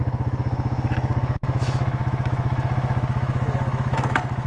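ATV engine running steadily close up, a regular fast thumping pulse, with a very short break about one and a half seconds in and a slight change in its note near the end.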